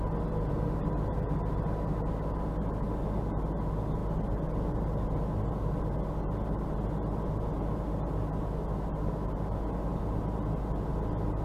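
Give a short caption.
Steady road and tyre noise heard inside a car's cabin while driving at about 55 km/h on a snow- and slush-covered road, with a faint steady hum running underneath.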